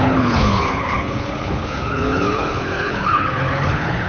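Racing cars' engines revving with tyres squealing as they slide through a turn. The engine pitch falls over the first second and rises again near the end.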